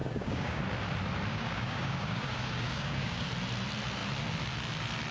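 A pack of race quads (ATVs) leaving the start line together at full throttle, many engines merging into one loud, dense drone that comes up sharply about half a second in and holds steady.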